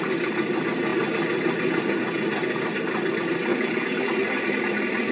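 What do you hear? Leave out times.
A steady mechanical running noise with a continuous rattle, even in level throughout.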